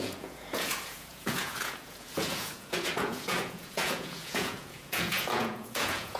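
Footsteps on a steel-framed staircase with plank treads, about ten steady treads, each a sharp knock with a short hollow ring.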